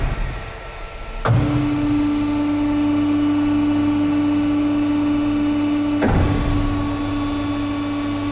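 Kasto KASTOTEC AC 3 automatic metal band saw running with a steady hum. It is broken by three clunks from the machine's clamping and feed mechanism: one at the start, a sharper one about one and a half seconds in, and one about six seconds in. The hum dips briefly after the first clunk and returns with the second.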